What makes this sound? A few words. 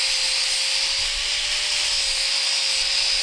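angle grinder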